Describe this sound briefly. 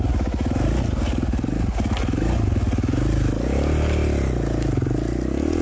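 2017 KTM 450 XC-F's single-cylinder four-stroke engine on the move, its revs rising and falling as the bike is ridden over rocks and along trail.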